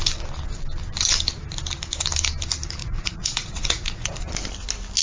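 Hard plastic toy fishing rod being handled close up: irregular small clicks and rustles as the tangled line is worked at its reel, with a denser cluster of clicks about a second in and again near the end.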